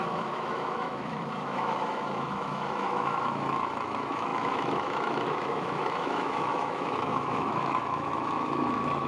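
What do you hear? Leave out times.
Oreck Orbiter orbital floor machine running steadily, its motor driving a bonnet pad that scrubs the carpet.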